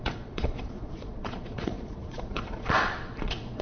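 A deck of tarot cards being shuffled by hand: a run of soft, quick card clicks, with one sharp, louder click about three seconds in.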